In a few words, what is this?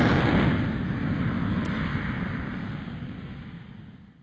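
jet aircraft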